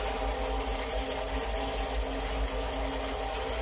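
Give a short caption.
Vacuum emulsifying mixer running steadily.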